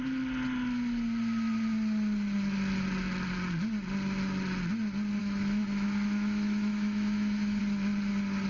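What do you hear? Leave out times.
600RR sport bike's engine running hard at high revs, heard from an onboard mount with wind rush over the microphone.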